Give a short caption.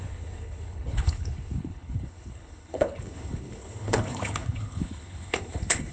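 Water splashing and dripping in a shallow pond as a plastic bottle is dunked and swished beside a young crocodile whose tail stirs the water: a few short splashes over a steady low rumble.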